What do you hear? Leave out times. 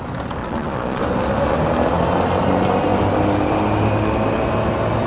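Golf cart pulling away on a paved road.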